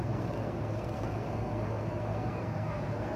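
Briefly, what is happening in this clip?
Steady low mechanical hum with a constant low drone, like a nearby machine running without change.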